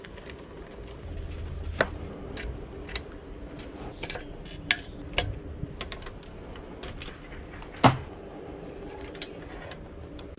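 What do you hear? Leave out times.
Scattered small clicks, snaps and taps of hands and tools working on bicycle parts at the handlebar and drivetrain, over a steady low hum.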